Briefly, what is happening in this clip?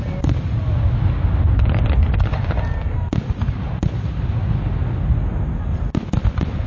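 Aerial fireworks shells bursting during a grand finale: a rapid, irregular series of sharp bangs, some in quick clusters, over a steady low rumble.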